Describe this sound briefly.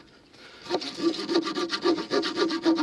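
Saw blade of a Victorinox RangerGrip 130 mm pocket knife cutting through a wooden pole in quick back-and-forth strokes.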